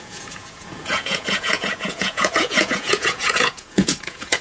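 Glue stick rubbed rapidly back and forth over cardstock in a quick run of scraping strokes, followed by a single sharp click about four seconds in.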